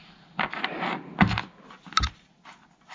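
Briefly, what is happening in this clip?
Hands handling crocodile-clip wire leads and a plastic plug-in power adapter on a work mat.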